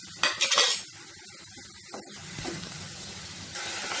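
A spatula stirring chopped onions frying in oil in a steel pan: a burst of scraping against the pan about half a second in, then a steady sizzle that gets louder near the end.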